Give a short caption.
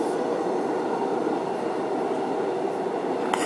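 Subway train running at speed through a tunnel, heard from inside the front car: a steady rumble of wheels and running gear.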